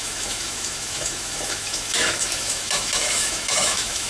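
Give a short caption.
Potato wedges par-frying in a saucepan of hot oil with a steady faint sizzle, and sharp clinks now and then as metal tongs and a spoon knock against the stainless steel pan while the wedges are lifted out.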